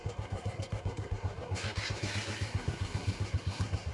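A 2014 Royal Enfield Standard 350's single-cylinder engine idles with a steady, even thump through its stock exhaust, with little mechanical noise. A short hissing noise comes briefly about two seconds in.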